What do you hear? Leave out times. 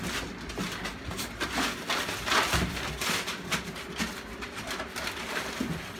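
Several pit bull type dogs shuffling about on crumpled newspaper: irregular rustling and crackling of the paper under their feet.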